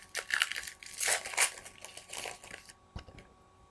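Foil wrapper of a trading-card pack crinkling and tearing in a run of crackly bursts, stopping about three seconds in.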